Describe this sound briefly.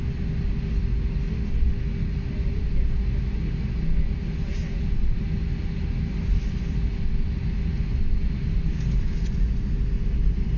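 Cabin sound of a jet airliner taxiing: a steady low rumble of engines and wheels with a constant hum.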